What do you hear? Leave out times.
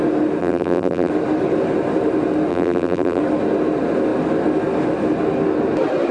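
Blacksmith's forge running steadily.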